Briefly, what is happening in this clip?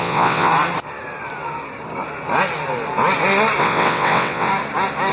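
Several quarter-scale RC race cars' Zenoah 270RC two-stroke petrol engines buzzing and revving as the cars lap, the pitch rising and falling as each one accelerates and lifts off.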